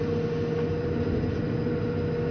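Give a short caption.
Hidromek HMK 102S backhoe loader's diesel engine running steadily under digging load, heard from inside the cab, with a constant high whine over the low engine rumble as the backhoe arm digs.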